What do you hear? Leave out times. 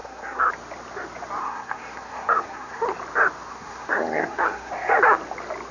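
Great white pelican chicks calling at the nest.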